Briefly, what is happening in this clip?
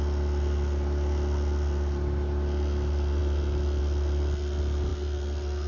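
Outboard motor of a small aluminium boat running steadily at cruising speed under way, with a constant drone and the rush of water and air over the hull.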